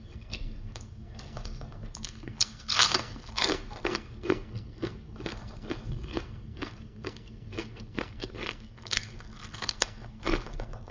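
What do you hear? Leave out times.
Close-miked chewing and crunching of crisp fried Indian food, with wet mouth sounds and many small crackles.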